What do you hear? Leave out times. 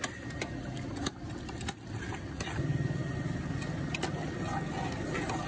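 Steady rushing of a gas burner under a large aluminium pot of lentil and gourd curry at a boil, with a few sharp clicks.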